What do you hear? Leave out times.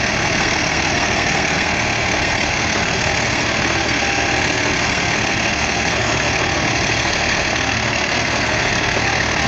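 Zetor 16145 tractor's six-cylinder diesel engine idling steadily.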